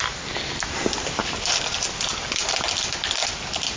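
Foil candy wrapper crinkling in a run of quick, faint crackles, thickest about three seconds in, as the wrapped chocolate is handled and a knife is pressed into it.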